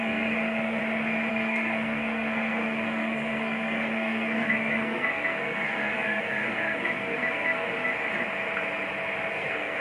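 Wanhao Duplicator i3 3D printer running mid-print: a steady hum from its fans and stepper motors. A low motor tone holds for about five seconds and then drops away, and a few short higher tones follow about six seconds in.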